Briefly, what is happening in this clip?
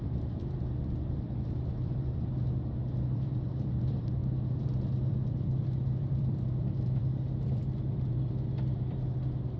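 Steady low drone and rumble of a moving vehicle, heard from inside its cabin.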